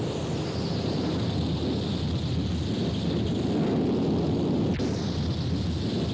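Harsh noise: a loud, unbroken wall of distorted static and rumble, heaviest in the low and middle range, changing texture abruptly about four and a half seconds in.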